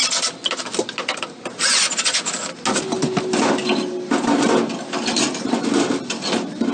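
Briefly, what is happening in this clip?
Irregular clicks, taps and knocks of workshop handling: a cordless drill and a wooden box being moved and set down.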